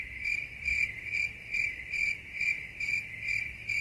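Cricket chirping, a steady high chirp repeating about three times a second.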